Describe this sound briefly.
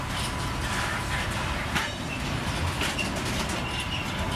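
Freight train of high-sided sliding-wall wagons rolling past at close range: a steady low rumble of wheels on rail, with irregular clicks and knocks as the wheels cross rail joints and a faint steady high whine.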